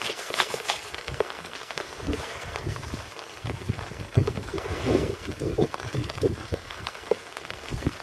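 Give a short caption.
Light rain pattering on a boat, a steady hiss with fine scattered ticks, under irregular low thumps.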